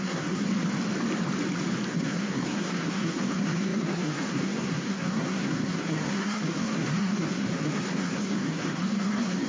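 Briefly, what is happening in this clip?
Steady rushing water sound, an even hiss with no separate drops or splashes standing out.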